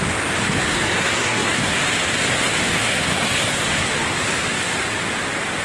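Rough sea surging and breaking, with wind blowing across the microphone, a steady rush of noise.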